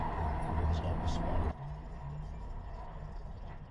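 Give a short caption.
Car cabin noise while driving on a freeway: a steady engine and road hum with tyre noise.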